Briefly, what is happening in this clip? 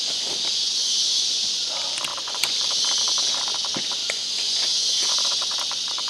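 Rainforest insect chorus: a steady high hiss.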